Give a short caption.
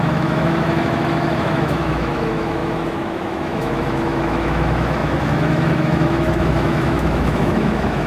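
Mitsubishi Fuso QKG-MP38FK bus's six-cylinder diesel engine idling steadily while the bus stands.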